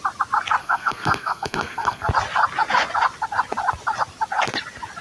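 Chukar partridge calling: a faint, rapid run of repeated clucking notes, with several sharp clicks in between.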